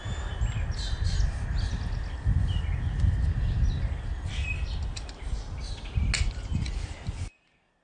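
Outdoor ambience: wind buffeting the microphone as an uneven low rumble, with birds chirping in the background. A single sharp click comes about six seconds in, and the sound cuts off abruptly near the end.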